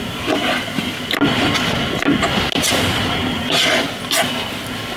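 Dishes and utensils being handled: about six light knocks and clinks, scattered irregularly, over a faint steady hiss.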